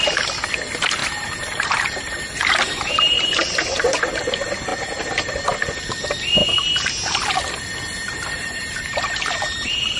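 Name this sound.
gold panning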